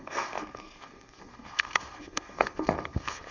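Irregular clicks, knocks and rustling from hands and objects on a school desk and from the camera being handled, with a cluster of sharp knocks about one and a half seconds in.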